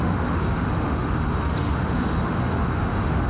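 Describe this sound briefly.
Badminton rally in a sports hall: faint racket-on-shuttlecock hits and footfalls over a steady low hum.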